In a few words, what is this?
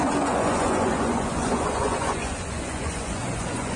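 rain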